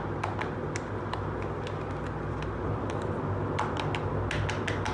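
Light clicks and taps of hard plastic toy sandals being handled: a few near the start, then a quick cluster about four to five seconds in, over a steady low hum.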